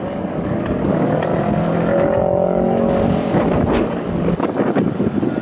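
Class 143 Pacer diesel railbus's underfloor diesel engine running as the unit pulls away, its steady hum swelling about one and a half seconds in and then fading.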